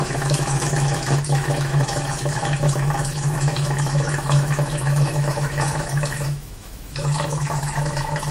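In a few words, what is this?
pouring water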